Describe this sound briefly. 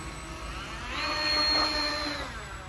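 Twin Roxxy brushless outrunner motors driving TFL water-jet pumps on an RC model boat, whining as the throttle is worked.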